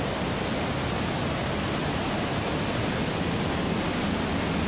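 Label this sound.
waterfall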